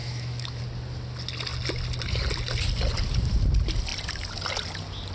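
Splashing in river water over the steady rush of the river, loudest about two and a half to three and a half seconds in: a just-caught trout being handled at the water.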